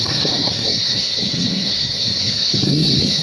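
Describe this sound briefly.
Cicadas buzzing in a steady high drone, with shallow river water sloshing and splashing around legs, swim fins and a small inflatable boat as it is boarded.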